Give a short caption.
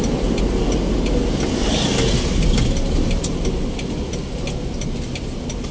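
Daihatsu Terios's four-cylinder engine and tyre rumble heard from inside the cabin while driving.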